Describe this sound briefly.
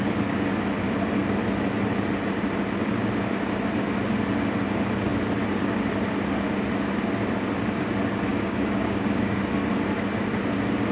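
Steady machine hum, like a motor running in a kitchen.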